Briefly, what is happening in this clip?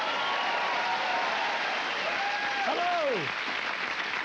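Studio audience applauding, with a few voices calling out that rise and fall in pitch.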